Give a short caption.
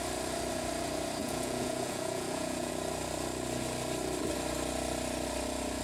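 Wolf-Garten garden tractor engine running steadily while the tractor pushes snow with a front blade.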